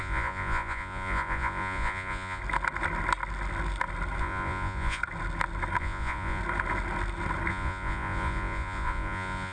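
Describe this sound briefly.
Off-road vehicle engine running at a steady speed, heard from a camera on its hood, with wind noise on the microphone.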